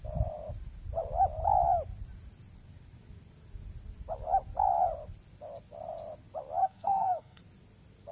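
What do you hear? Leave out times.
Spotted doves cooing in repeated phrases, with short high chirps from another small bird in between.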